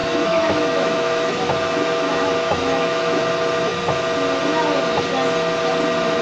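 Homemade 3D printer printing slowly, its stepper motors whining in steady tones whose pitch shifts every second or so as the print head moves, with faint ticks about once a second over a constant hum.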